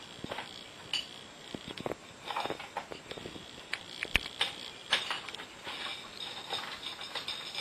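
A cat in a plastic recovery cone eating dry kibble from a dish: irregular clicks, scrapes and rattles of the cone and dish against each other and of kibble scattering.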